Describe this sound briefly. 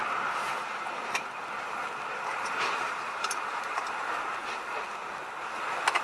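Steady road and engine noise of a moving car, recorded by a dashcam inside the cabin.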